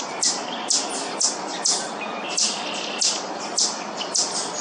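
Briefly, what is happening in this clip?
Wild birds calling: a few high, down-slurred calls and short buzzy calls.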